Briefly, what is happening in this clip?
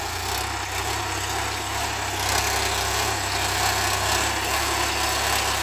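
Sonalika DI 745 Sikander tractor's three-cylinder diesel engine running under load as it drags a rear levelling blade through loose soil.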